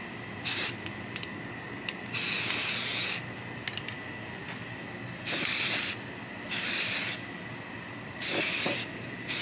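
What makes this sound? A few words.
spray paint can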